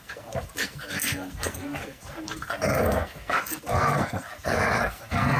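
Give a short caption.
Dogs growling in play while tugging on a toy, in a string of short rough growls with brief pauses.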